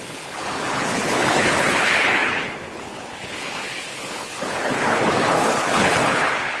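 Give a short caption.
Small sea waves breaking on a pebble beach and washing up the shore.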